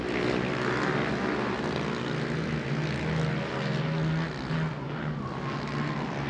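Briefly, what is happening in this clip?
Two speedway racing quads (ATVs) at racing speed on a dirt oval, their engines revving. The engine note rises and falls again and again as they accelerate and ease off.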